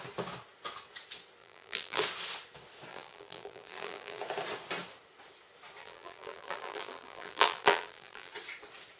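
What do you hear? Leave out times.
Polystyrene foam packing pieces and cardboard being handled in a box: irregular knocks, scrapes and brief squeaky rubbing as the foam blocks are lifted and shifted.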